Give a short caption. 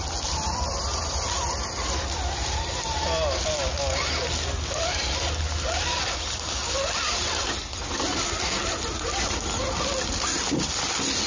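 Electric drive motors of RC rock crawlers, a Redcat Gen8 Scout II and a Danchee RidgeRock, whining as they crawl over rocks, the pitch rising and falling with the throttle. Scattered clicks and scrapes of tyres on rock and leaf litter come through.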